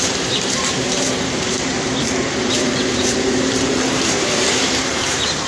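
Outdoor street ambience with a steady engine hum that grows louder through the middle and then fades, over faint short high ticks.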